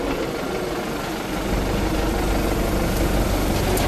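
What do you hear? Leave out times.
Kubota farm tractor's diesel engine running, growing steadily louder.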